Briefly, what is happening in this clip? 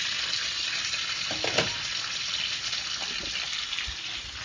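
Strips of bacon frying in a pan.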